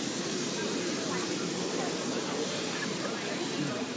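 Crowd of many people talking at once, a steady babble of voices, with a continuous hiss over it.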